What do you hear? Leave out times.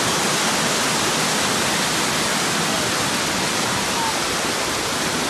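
Large waterfall cascading over rock.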